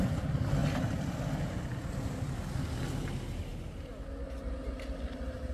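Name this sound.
vehicle engine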